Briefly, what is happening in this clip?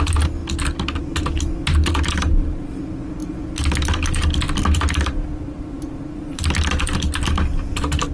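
Computer keyboard typing in short bursts of rapid keystrokes with pauses between them, over a faint steady low hum.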